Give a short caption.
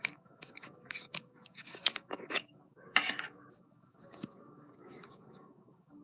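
Cotton-gloved hands handling a Canon FD 100mm f/2.8 camera lens: fabric rubbing on the barrel with scattered sharp clicks and taps.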